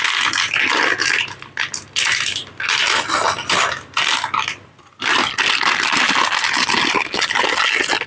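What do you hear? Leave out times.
Clear plastic bags crinkling and rustling as they are torn open and handled, with small plastic brick pieces rattling and clicking inside.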